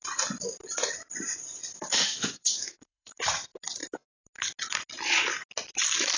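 Footsteps crunching through dry leaf litter on a forest floor, irregular crunches about two a second with a brief pause near the middle and denser rustling near the end.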